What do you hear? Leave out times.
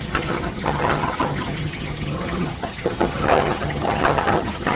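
Cornmeal-coated flounder frying in hot oil, a steady sizzle. Several short rattles and rustles over it.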